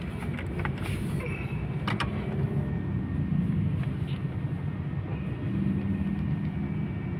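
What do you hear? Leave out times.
Car engine idling, heard from inside the cabin as a steady low hum.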